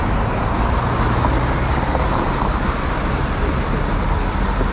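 Road traffic on a city street: a steady low rumble of passing cars.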